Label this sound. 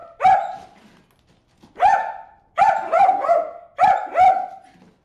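dog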